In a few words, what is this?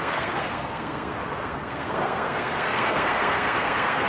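sea waves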